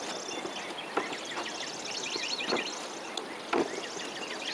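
A few sharp knocks and clicks from hands working at the RV's exterior siding and trim, the two loudest about three and four seconds in, with faint birds chirping behind.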